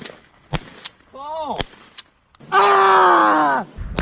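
Three shotgun shots about a second apart, the first the loudest, followed by a man's long, drawn-out cry falling in pitch.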